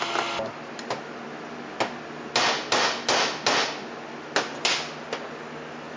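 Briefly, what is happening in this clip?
A brass hammer tapping a new bearing into a Husqvarna 254 chainsaw crankcase: about eight quick sharp knocks with short ringing tails.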